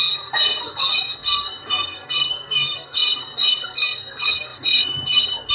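An animal chirping over and over: about fifteen short, high, shrill chirps at a steady pace of about two and a half a second, stopping near the end.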